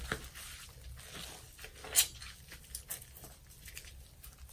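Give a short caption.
Soapy sponge being squeezed and worked in thick lather: soft wet squishing and the fine crackle of foam bubbles.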